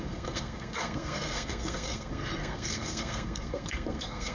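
Close-miked chewing and mouth sounds as hot pot food is eaten: irregular soft clicks and smacks, with one sharper click about a second in.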